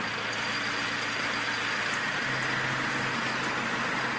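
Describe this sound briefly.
A car approaching along the road.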